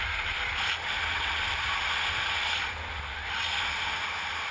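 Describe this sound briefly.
Steady wind rushing over a helmet camera's microphone as a skydiver flies a parachute canopy down to landing, with a deep buffeting rumble under a hiss.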